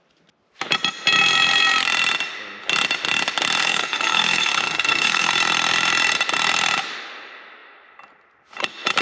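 Cordless impact wrench hammering on the piston retaining nut of a hydraulic cylinder rod. It starts about half a second in and runs in two long bursts with a short break between them, fades out, then gives one short burst near the end.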